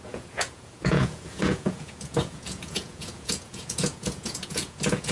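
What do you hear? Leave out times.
Clicks and knocks of a carbon-fibre FPV quadcopter frame being handled on a silicone work mat.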